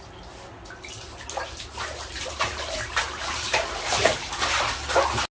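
Bathtub water splashing and sloshing as a Shiba Inu paddles in it. The splashing builds from about a second in into quick, uneven splashes that grow louder, then cuts off suddenly near the end.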